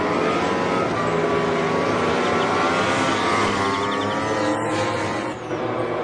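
MotoGP racing motorcycles at full throttle, their high-revving engines rising and falling in pitch as they pass.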